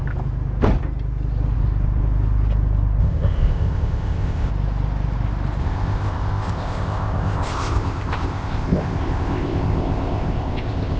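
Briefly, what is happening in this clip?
Pickup truck engine idling steadily, with scattered knocks and clatters of scrap metal being handled in the truck bed. The clatter comes in clusters.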